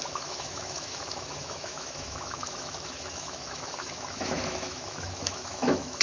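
Thick tomato-and-yogurt chicken gravy bubbling in a wok, a steady fine bubbling and spluttering, with a couple of louder pops about five and a half seconds in.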